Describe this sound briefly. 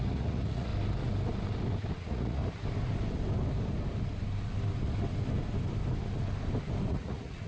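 Helicopter landing: its rotor and turbine engines run loud and steady as it descends and settles onto the pad.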